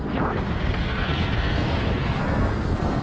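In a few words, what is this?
wind noise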